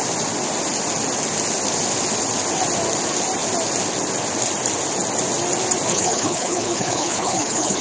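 Flash-flood water rushing steadily across a road, a continuous even roar of turbulent flow.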